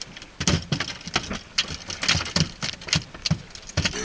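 A landed yellowtail flopping on a boat deck: its body and tail beat the deck in a rapid series of sharp thuds, about three a second, starting about half a second in.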